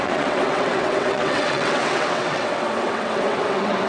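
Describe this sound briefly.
Electric locomotive hauling passenger coaches into the platform and passing close by, wheels rolling on the rails under a steady electric whine.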